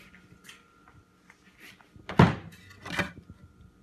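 Objects being handled on a workbench: light rustling and small knocks, then one heavy wooden thunk about halfway through and a lighter knock under a second later.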